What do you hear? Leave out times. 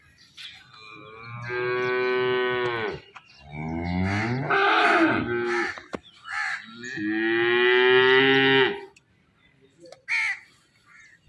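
Cattle mooing: three long moos one after another.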